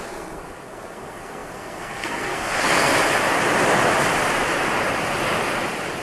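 Ocean surf washing onto a shore, one wave building and breaking about two and a half seconds in, then slowly fading.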